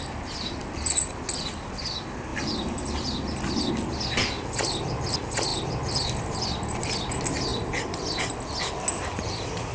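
A dog rolling and wriggling on its back on a towel and grass to dry itself. Throughout, there is a quick series of short, high, falling chirps, about two or three a second.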